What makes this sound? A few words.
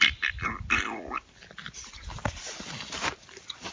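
dog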